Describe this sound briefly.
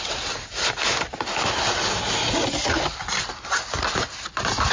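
Clear plastic wrapping and paper inserts of a notebook set being handled up close: crinkling and rustling in irregular bursts with small sharp clicks and taps.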